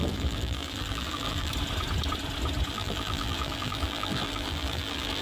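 Car engine idling steadily, running again now that the shorted 5-volt reference wire of the fuel pressure sensor has been cut.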